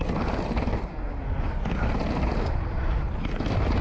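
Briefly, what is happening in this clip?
Bicycle rolling fast over stone paving slabs, its tyres and frame rattling and clattering over the joints in repeated rough bursts, with wind rumbling on the microphone.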